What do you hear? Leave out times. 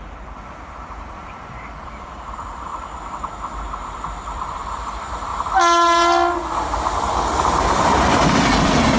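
Indian Railways express train behind a WAP-7 electric locomotive.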